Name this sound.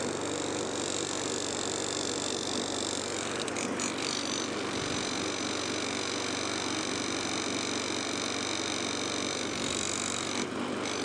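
lawn mower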